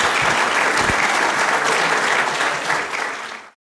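Audience applauding, a dense, steady clatter of many hands clapping that fades and then cuts off abruptly to silence near the end.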